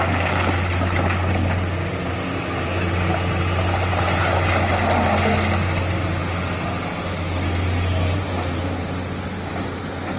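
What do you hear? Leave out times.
JCB tracked excavator's diesel engine running steadily under load.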